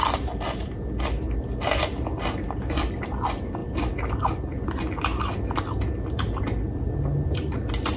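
Close-up chewing of a bite of crispy fried Nashville hot chicken tender: an irregular run of soft crunches and mouth clicks.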